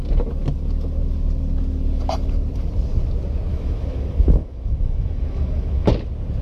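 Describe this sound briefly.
Steady low rumble with scattered clicks and knocks of a car's cabin being handled.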